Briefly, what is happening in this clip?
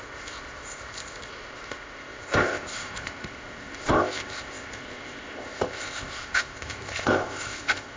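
A kitchen knife slicing red chilli and spring onion on a wooden cutting board: irregular sharp knocks of the blade meeting the board, a handful of them much louder than the rest.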